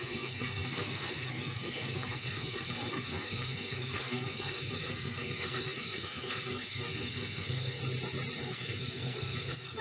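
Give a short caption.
Covered karai of curry simmering on a gas stove burner.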